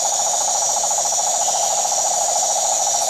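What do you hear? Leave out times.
Rainforest ambience: a dense, steady chorus of calling insects.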